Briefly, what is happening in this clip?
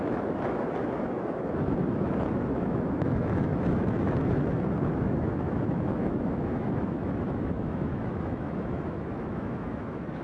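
Explosive demolition of a row of multi-storey buildings: the sound starts suddenly as the charges fire, and the collapse follows as a long rumble that slowly fades.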